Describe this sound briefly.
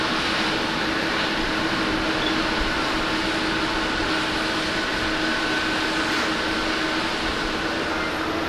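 Turbofan engines of a Boeing 737-800 climbing out after takeoff.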